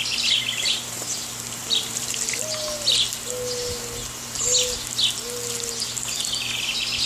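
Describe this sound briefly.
House sparrows chirping, many short high chirps throughout, with the splash and wing-flutter of birds bathing in a bird bath.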